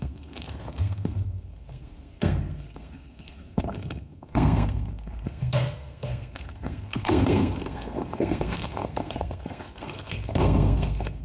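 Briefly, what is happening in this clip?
Hands opening a cardboard shipping box: tearing and crinkling of the packaging and bubble wrap, with a few sharp knocks as the box is handled.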